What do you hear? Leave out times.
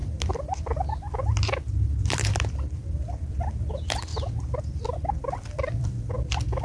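Spurfowl and francolins pecking at seed on a wooden stump and in a plastic tub: a fast, irregular patter of small beak taps, with several sharper knocks scattered through, over a low steady rumble.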